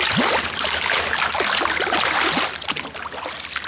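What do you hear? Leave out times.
Trickling, splashing water full of small crackles, over a low steady hum.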